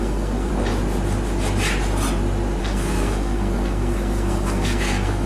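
A table knife cutting the crusts off slices of bread on a wooden cutting board: a few faint, short scraping strokes through the crust and onto the board, over a steady low hum.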